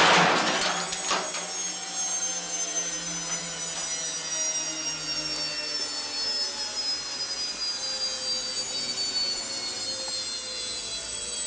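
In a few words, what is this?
washing machine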